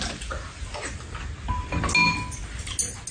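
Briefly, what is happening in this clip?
Metal chopsticks and spoons clicking against bowls and a metal serving tray during a meal.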